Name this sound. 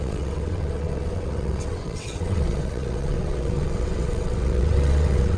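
forklift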